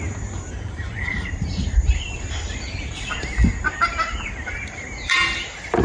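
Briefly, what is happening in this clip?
Small birds chirping with a few sharp knocks.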